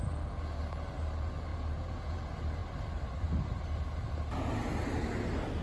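Fire engine running as it approaches slowly with its siren off: a steady low rumble, joined by a sudden louder rush of noise about four seconds in.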